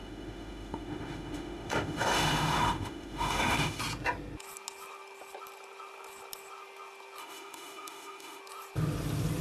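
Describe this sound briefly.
Kitchen handling sounds: sharp metallic clanks from a metal roasting tray and utensils, and a knife cutting on a wooden chopping board in a run of quick, regular taps.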